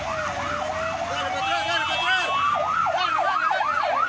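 Two emergency vehicle sirens sounding at once. One is a slow wail that falls and then climbs over a few seconds; the other is a fast yelp warbling about four times a second.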